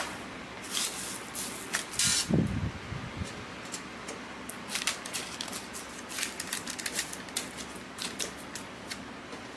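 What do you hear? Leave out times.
Baking paper crinkling as it is pressed into a tart tin.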